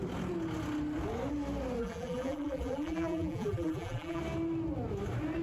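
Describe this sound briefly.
Fat Truck ATV driving through snow, its small four-cylinder Caterpillar diesel running under load. A whining tone rises and falls over and over as the revs change.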